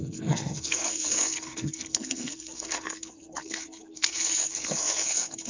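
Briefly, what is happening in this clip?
Hose water splashing onto koi filter wool and a wet concrete floor as hands squeeze and rinse the wool.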